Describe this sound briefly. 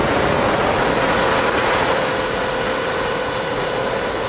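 Mini quadcopter's motors and propellers whining in flight, the pitch dipping and climbing again with the throttle a couple of times, over a steady rush of wind on the onboard camera's microphone.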